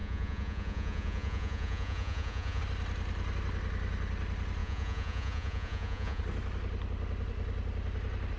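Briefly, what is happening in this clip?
Adventure motorcycle engine running steadily at low speed on a muddy dirt road.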